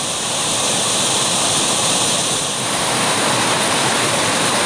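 Surplus water from a rain-filled irrigation tank rushing and churning as it pours out through the outlet: a steady rush of white water.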